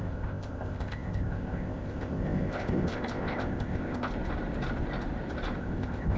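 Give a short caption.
Land Rover Defender 90 Td5's five-cylinder turbodiesel running as it drives over a rough, stony dirt track, with frequent knocks and rattles from the body and suspension over the ruts.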